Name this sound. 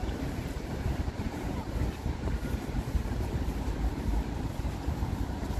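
wind noise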